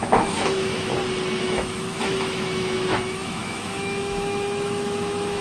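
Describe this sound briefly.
Numatic Henry vacuum cleaner running with a steady motor whine whose pitch shifts slightly as the nozzle is worked over the floor and rug, with occasional clicks and knocks of the wand.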